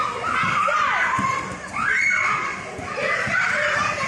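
Several children's high voices shouting and chattering over one another while they run about in a game.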